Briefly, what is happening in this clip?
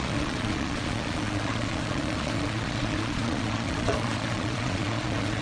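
Water being poured from a plastic jug into a water pump's PVC inlet line to fill it for priming, over a steady wash of running water and a low mains hum from the tank's circulation equipment.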